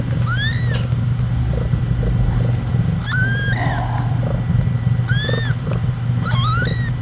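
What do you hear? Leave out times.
Newborn kittens mewing.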